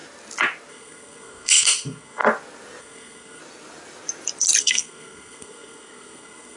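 Small glass cups knocking sharply against a metal baking pan as they are set into it, a few clinks about a half to two and a half seconds in. About four and a half seconds in comes a brief splashing as milk and cream are poured onto egg yolks in a glass bowl.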